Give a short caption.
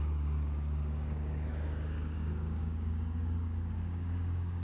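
A VW Golf II GTI with a four-cylinder engine enlarged from 1.8 to 2.0 litres, with a worked head and cam, driving past.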